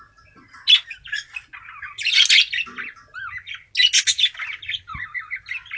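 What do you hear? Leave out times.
Cockatiels calling.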